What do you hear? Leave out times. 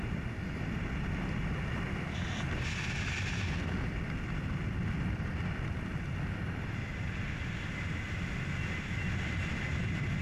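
Wind rushing over an action camera's microphone during a descent under an open parachute.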